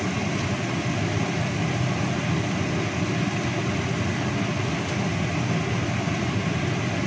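Kitchen range hood extractor fan running with a steady, even whooshing hum.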